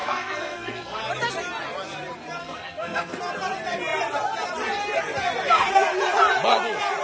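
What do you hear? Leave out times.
Crowd chatter: many voices talking over one another at once.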